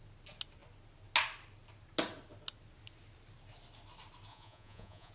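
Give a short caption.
Toothbrush and toothpaste being handled at a bathroom sink.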